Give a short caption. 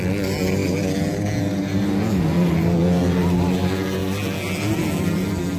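Several grasstrack racing motorcycles running hard together, their engine pitch repeatedly rising and falling as they accelerate.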